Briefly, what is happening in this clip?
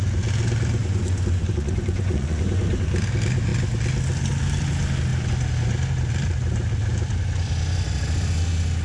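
ATV engines running steadily.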